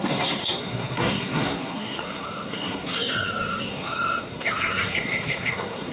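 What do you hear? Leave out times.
Wild birds calling.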